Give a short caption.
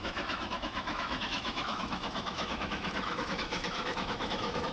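Bulleid Battle of Britain class Pacific 34081 '92 Squadron', a three-cylinder steam locomotive, approaching with a freight train, its exhaust beating rapidly and growing louder as it nears.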